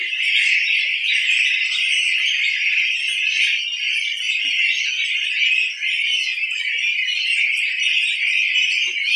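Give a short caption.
A large flock of 18-day-old goslings peeping continuously: a dense, steady, high-pitched chorus of many overlapping calls.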